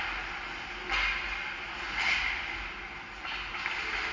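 Ice hockey skate blades scraping and carving on rink ice: a hiss that swells sharply about once a second, four times, each fading off.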